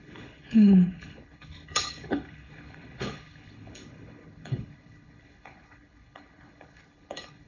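Metal spoon tapping and scraping in a ceramic bowl as a toddler eats: scattered light clicks, one every second or so, with a short vocal sound from the child about half a second in.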